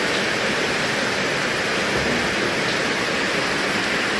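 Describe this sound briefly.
Water pouring and splashing into a full blue plastic drum in heavy rain, a steady rushing splash.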